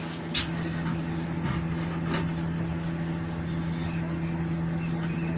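A few faint, light wooden knocks and clicks as the lid of a small pine box is lifted off its cut line and held open, over a steady low hum.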